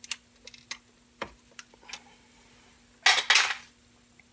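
Metal parts of a Dillon 1050 reloading press and its bullet feed die being handled by hand: a few light clicks, then a louder cluster of sharp metallic clinks about three seconds in.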